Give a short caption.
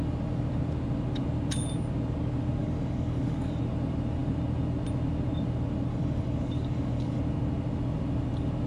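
Work truck's engine running steadily, driving a hydraulic pump through its power takeoff to feed an impact wrench: an even, low drone.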